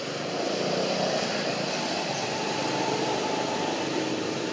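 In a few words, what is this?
engine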